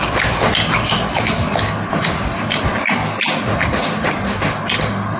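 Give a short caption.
A person chewing a mouthful of roast duck.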